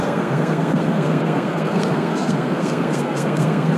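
Steady rushing noise of wind and surf on an open beach, with a faint steady low hum underneath and a few light scratchy ticks in the second half.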